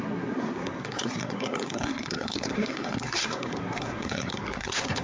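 A small thin plastic bag crinkling as it is handled and opened by hand, with many small crackles and two louder ones about three and a half and five seconds in.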